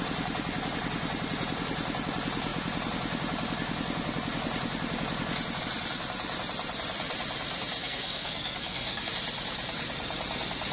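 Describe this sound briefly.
Engine-driven homemade circular sawmill running, the engine beating steadily as the big blade spins free.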